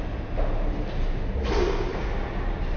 Valpy St, Reading, UK - JM Art Gallery, Reading Museum
Ten minute meditation in the John Madjeski Art Gallery at Reading Museum. School children chat in the room next door then begin to leave, a member of museum staff sits in silence, glued to her iPad, until a visitor arrives and asks questions (spaced pair of Sennheiser 8020s with SD MixPre6)
8 November 2017, 14:30